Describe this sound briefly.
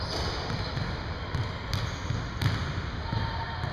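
Basketballs bouncing and thudding on a hardwood gym floor, with short high sneaker squeaks scattered throughout.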